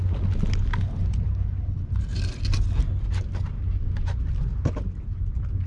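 Close rustling, scraping and sharp clicks of plastic and paper trash being brushed against the camera, over a steady low rumble; one sharper knock about four and a half seconds in.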